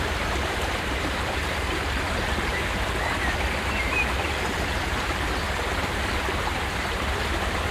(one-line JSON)
{"title": "Winkhauser Tal, Deutschland - essen, winkhauser tal, small stream at bridge", "date": "2014-05-14 09:20:00", "description": "Auf einer Brücke über einen kleinen Bach im Naturschutzgebiet Winkhauser Tal. Der Klang des Wassers und der Vögel an einem sonnigem, leicht windigem Fühlingsmorgen.\nAt a bridge across a small stream at the nature protection zone winkhauser valley. The sound of the water and the birds at a mild windy, sunny spring morning.\nProjekt - Stadtklang//: Hörorte - topographic field recordings and social ambiences", "latitude": "51.45", "longitude": "6.94", "altitude": "75", "timezone": "Europe/Berlin"}